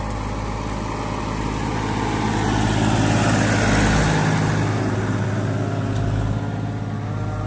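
Massey Ferguson 241 tractor's three-cylinder diesel engine running steadily under load as it pulls a tined cultivator. It grows louder as the tractor passes close by about halfway through, then fades as it moves away.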